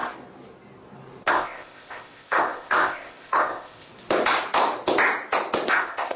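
A slow clap by a small group: single hand claps a second or more apart at first, quickening into faster, overlapping clapping over the last couple of seconds.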